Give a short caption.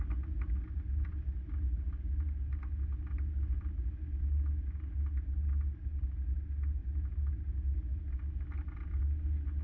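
Wind rushing over a hang glider's wing-mounted camera in flight: a steady heavy low rumble with scattered flurries of crackle from gusts hitting the microphone.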